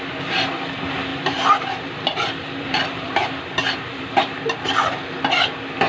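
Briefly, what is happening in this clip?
Softened onions, tomatoes and green chillies sizzling in a kadai while being stirred, with repeated quick scrapes of the utensil against the pan over a steady frying hiss.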